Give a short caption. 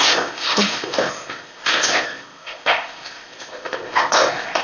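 Serrated kitchen knife cutting and scraping through the packing tape and cardboard of a small box, in a series of short, irregular scraping strokes, with cardboard being handled as the flaps are worked open.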